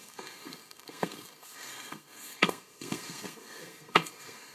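Footsteps crunching in fresh snow and a snow shovel scraping through it, with two sharp knocks, the louder one about four seconds in.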